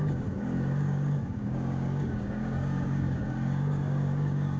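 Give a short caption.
CFMoto X10 ATV's 1000 cc V-twin engine running under throttle, its pitch dropping and climbing back several times as the throttle is eased off and opened again.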